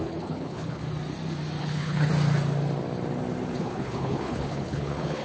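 A motor vehicle's engine passing close along the road: a low engine hum that builds to its loudest about two seconds in, then fades away.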